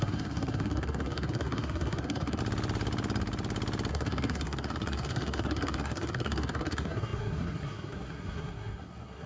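Kubota single-cylinder diesel engine of an outrigger fishing boat running steadily with a rapid even beat, then shut off about seven seconds in and dying away, leaving wind and water noise.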